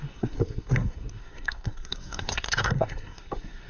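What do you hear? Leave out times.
Muffled water sound through an underwater camera housing: gurgling and sloshing with irregular knocks and thumps as the diver moves.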